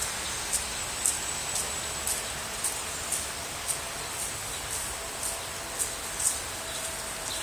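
Open-air background noise with faint, very high ticks about twice a second and a faint steady tone from about a third of the way in.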